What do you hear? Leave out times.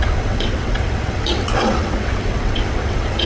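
Scattered light clicks and metallic taps from a Campingaz Bleuet camping stove being handled, its wire pot supports and fittings moved by hand.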